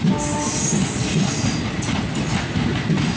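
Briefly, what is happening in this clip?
Passenger coaches of an Indian Railways express rolling past as the train departs, the wheels rumbling and clattering over the rail.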